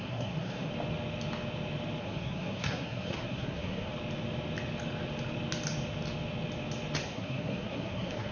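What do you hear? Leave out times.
Close-up mukbang eating sounds: wet mouth noises while picking at and eating fried fish by hand, with about ten short clicks and taps against a plate.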